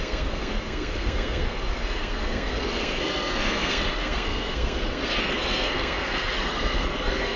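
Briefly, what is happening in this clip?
Jet airliner's turbofan engines running loudly, most likely a JAL Airbus A350-900's Rolls-Royce Trent XWBs: a continuous deep rumble under a rushing hiss that swells and fades in waves.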